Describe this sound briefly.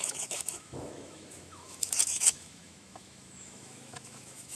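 A knife blade scraping along the skin of a whole tuna in quick, repeated strokes as the fish is scraped clean.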